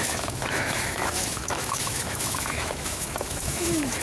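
Footsteps of several hikers on a rocky dirt trail: irregular crunches and scuffs of shoes on dirt, stones and dry leaves.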